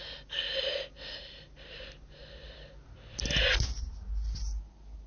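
A person breathing in short, breathy puffs right against the microphone, about two a second. About three and a half seconds in comes a loud clatter with a sharp knock, then a brief hiss.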